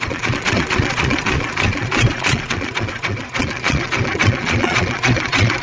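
Small fishing boat's engine running steadily at low speed with a fast, even clatter.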